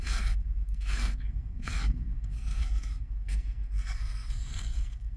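Wooden stick scraping lines into dry, sandy soil: a series of about seven short scraping strokes, roughly one a second, as the outline of a bed is drawn.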